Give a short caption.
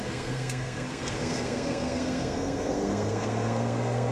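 An ATR 72's turboprop engines and propellers drone inside the cockpit as a loud, steady low hum.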